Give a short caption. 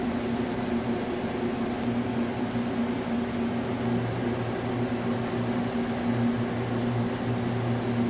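Large CNC vertical turning lathe running steadily while machining the inside diameter of a steel tunnel boring machine part: a steady machine hum with a low drone.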